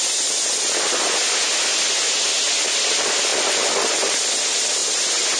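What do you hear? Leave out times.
Heavy wind noise buffeting a motorcycle-mounted camera's microphone at road speed, crackling in places, with the motorcycle's engine faintly audible underneath.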